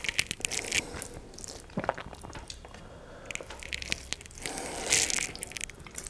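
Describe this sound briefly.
Close-miked chewing and wet mouth sounds of a man eating egg biryani and chicken curry, with irregular smacks and clicks, and fingers squishing rice and curry on a steel plate.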